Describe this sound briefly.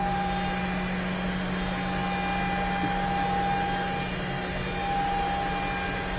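Steady machinery hum inside an Airbus A300's avionics compartment: a low drone with a thin, steady high whine above it.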